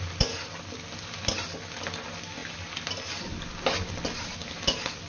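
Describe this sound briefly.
Vegetables, scrambled egg and freshly added tomato sizzling in a hot wide metal pan while a metal spatula stirs and tosses them, with several sharp scrapes and knocks of the spatula against the pan at uneven intervals.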